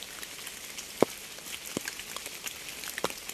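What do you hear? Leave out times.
Steady rain: a constant hiss of falling rain with many close, individual drops striking a surface at irregular intervals.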